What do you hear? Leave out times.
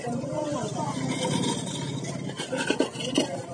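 Dry cat kibble being scattered onto a wooden bench.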